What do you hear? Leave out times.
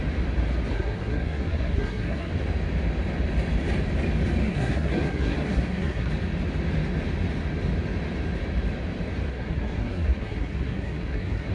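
A CSX freight train's empty coal cars rolling past: a steady, even rumble of steel wheels on the rails that holds without a break.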